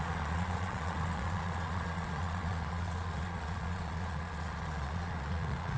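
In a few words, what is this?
car engine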